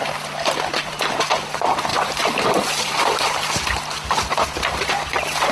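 Horses walking through a shallow stony creek: hooves clopping on the stones and splashing in the water, in an irregular run of steps.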